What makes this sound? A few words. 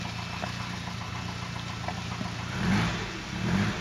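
car engine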